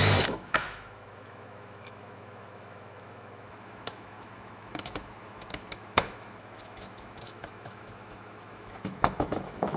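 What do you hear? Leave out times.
Drill spinning a countersink bit into an aluminum badge plate.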